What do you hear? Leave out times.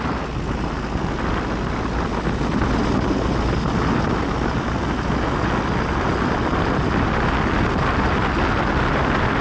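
Wind rushing over the phone's microphone in the open bed of a moving pickup truck, with the truck's engine and tyre noise low underneath.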